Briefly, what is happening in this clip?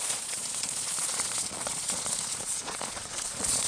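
Bacon sizzling on a wire grill grate over an open campfire, with the fire crackling in sharp ticks.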